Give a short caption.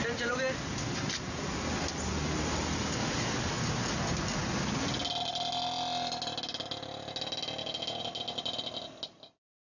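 Men's voices, short and raised, over the steady running of an auto-rickshaw engine and street noise.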